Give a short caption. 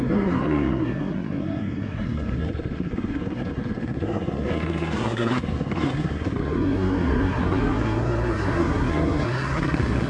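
Dirt bike engine being ridden hard, its pitch rising and falling over and over with the throttle.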